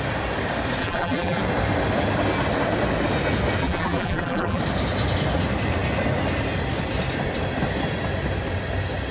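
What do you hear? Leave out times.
Freight train of rail tank cars rolling past.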